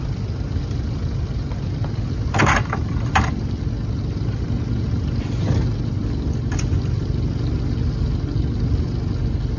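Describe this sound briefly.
Steady low rumble of an idling boat outboard motor.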